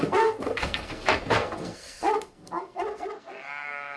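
Large shepherd dogs barking, a quick irregular run of loud barks. About three and a half seconds in the barking stops and a long, steady, high-pitched call begins.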